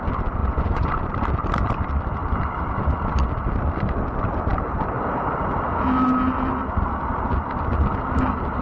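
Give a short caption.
Wind buffeting the microphone over the rumble of a fat-tire e-bike rolling along a trail, with scattered clicks and rattles and a few brief humming tones.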